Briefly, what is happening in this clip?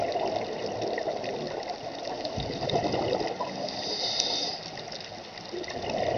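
Scuba diver breathing through a regulator underwater.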